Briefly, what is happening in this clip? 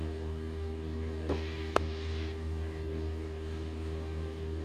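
Cessna 172 Skyhawk's engine and propeller drone steadily in cruise.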